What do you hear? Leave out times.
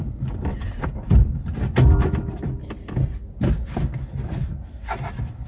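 Plastic lower steering-column cowling of a Smart Forfour being pulled down and off its clips: a series of sharp clicks and knocks.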